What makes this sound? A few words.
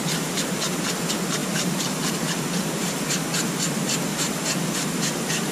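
screwdriver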